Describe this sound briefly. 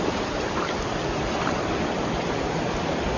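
Steady rush of a mountain stream's flowing water, an even hiss with no breaks.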